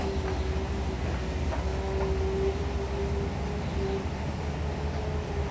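Caterpillar long-reach excavator's diesel engine running under load, a low rumble with a steady whine over it, and a few faint knocks as the bucket works in wet mud.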